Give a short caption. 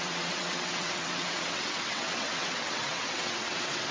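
Aquarama Stargate S7 rollover car wash spraying the car with high-pressure water jets: a steady rushing hiss of spray, with a low hum from the machine underneath.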